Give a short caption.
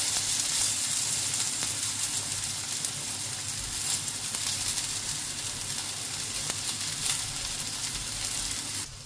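Potato and onion galette batter frying in olive oil in a pan. A few light knocks and clicks come first.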